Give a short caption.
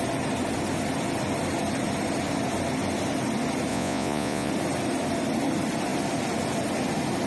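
Turboprop engines of a twin-engine commuter plane running steadily as it taxis on the ground, a loud, even drone.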